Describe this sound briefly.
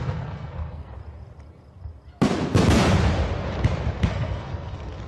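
Aerial fireworks shells bursting at close range.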